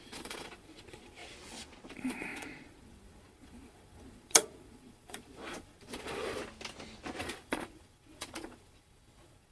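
Scattered small clicks and brief rustling of hands handling test leads and gear on a workbench, with one sharper click about four seconds in.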